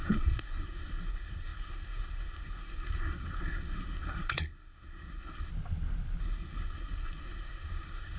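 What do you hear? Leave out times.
Wind buffeting an action-camera microphone as a steady low rumble.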